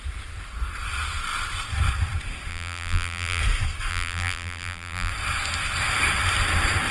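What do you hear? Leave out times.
Skis sliding and scraping over packed snow on a downhill run, with wind buffeting the microphone as a low rumble.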